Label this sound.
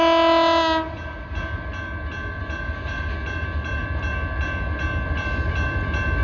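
train horn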